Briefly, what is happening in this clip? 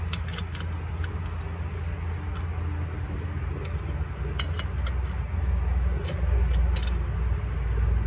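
A hand ratchet wrench turning bolts threaded into a rusty rear brake drum: scattered, irregular metallic clicks of the ratchet and socket. A steady low rumble runs underneath.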